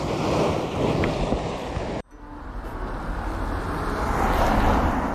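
Surf washing against a concrete-block seawall, with wind buffeting the microphone. A little over two seconds in, the sound cuts off abruptly and a rushing noise swells up and then eases off.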